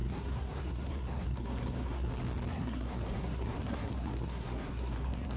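Aircraft engine droning steadily in flight, with a rush of air over the microphone.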